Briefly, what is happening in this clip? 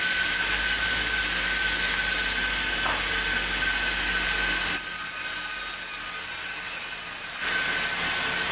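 Large vertical band saw running with a steady high whine and a low rumble as it cuts through timber.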